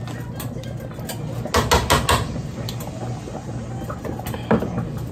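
Kitchen tongs clicking sharply four times in quick succession, then once more about four and a half seconds in.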